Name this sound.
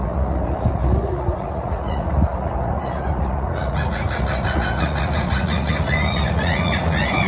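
bird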